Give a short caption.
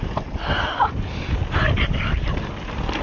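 Wind buffeting the camera microphone and mountain-bike tyres running over a dusty dirt trail during a fast downhill descent, a steady low rumble.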